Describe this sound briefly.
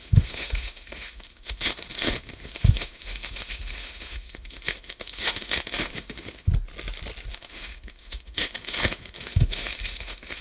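Foil wrappers of Prizm basketball card packs crinkling and tearing as they are ripped open by hand, in irregular rustling bursts.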